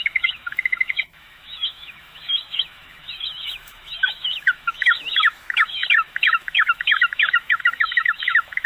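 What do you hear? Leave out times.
Penguins calling in a rapid run of short, high chirps over a steady background hiss.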